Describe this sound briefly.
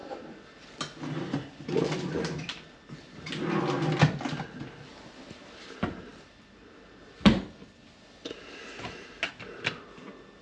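Scattered clicks and knocks of hand tools and fittings being handled and put back in place.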